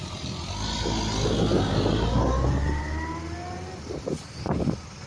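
Kawasaki motorcycle pulling away and accelerating, its engine rising in pitch and getting louder, then fading as it moves off.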